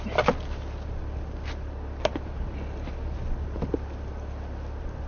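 A few knocks and scuffs as a person climbs out through a snowed-in van's window, against the van body and the snow, over a steady low rumble.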